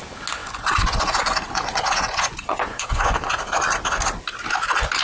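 Small rat-tail file scraping in short, irregular strokes, cleaning the burrs out of a freshly drilled hole.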